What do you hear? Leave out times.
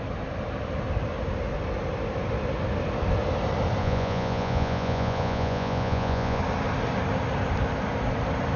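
A parked 2021 Audi RS 6 Avant running at idle: a steady hum with a hiss of air.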